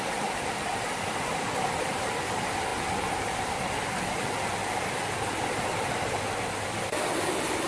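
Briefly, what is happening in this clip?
A large horizontal band sawmill running, with its carriage travelling along the rails through a big log: a steady, dense machine noise of motors and blade. The sound shifts abruptly a few times.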